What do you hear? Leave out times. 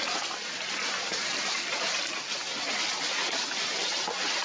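Macaque eating mango up close: wet smacking and chewing with a dense crackle of small clicks.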